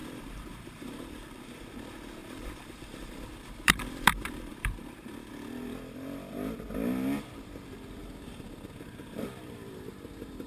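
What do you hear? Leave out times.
Off-road dirt bike engine running at low speed.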